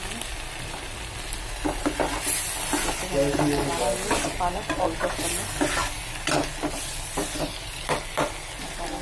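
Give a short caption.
A steel ladle stirring and scraping a thick spinach masala that is frying with a steady sizzle in a pan, with sharp clicks now and then as the ladle knocks against the pan.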